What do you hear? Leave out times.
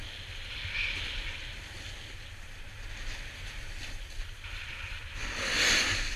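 Wind buffeting the microphone of a snowboarder's action camera as it rides downhill, with the steady hiss of the snowboard sliding over packed snow.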